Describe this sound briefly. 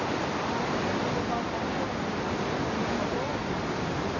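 Water from the Eugi reservoir's bottom outlet blasting into the basin below the dam.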